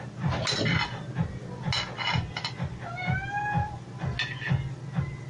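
A cat meows once, a drawn-out call a little under a second long about three seconds in. Metal tongs clack against a wok several times while pork feet are turned.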